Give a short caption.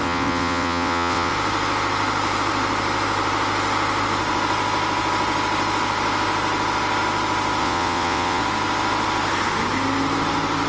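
Heavy diesel engine running steadily at a constant speed.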